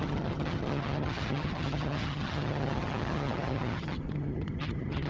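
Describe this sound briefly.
Heavy wind buffeting on the microphone during a fast downhill run at about 25 mph, over the steady roll of wheels on asphalt.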